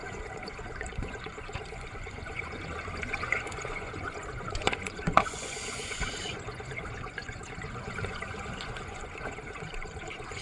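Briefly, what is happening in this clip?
Underwater scuba breathing through an open-circuit regulator.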